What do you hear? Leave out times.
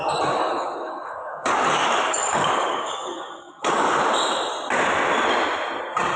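A fast doubles badminton rally.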